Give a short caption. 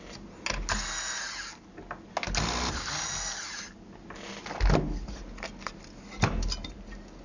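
Corded electric screwdriver running in several short bursts as it backs screws out of a graphics card's cooler.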